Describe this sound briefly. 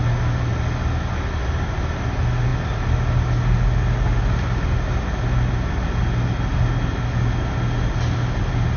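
Engine of a truck-mounted crane running steadily as it hoists a load.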